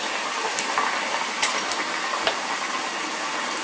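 Batter-coated cookie frying in hot oil in a saucepan: a steady sizzle with a few sharp pops from the oil.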